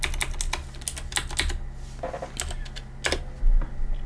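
Typing on a computer keyboard: an irregular run of keystrokes as a spreadsheet formula is entered, with a louder cluster of strokes a little after three seconds in.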